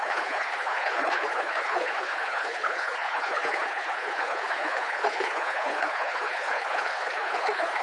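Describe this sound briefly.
Shallow, rippling brook flowing under willows: a steady, even rush of running water.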